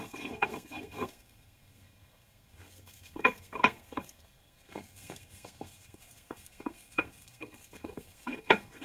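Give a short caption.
Stone mano rubbed back and forth on a metate, grinding cooked chayote root into a thick paste: several runs of quick scraping strokes with short pauses between them.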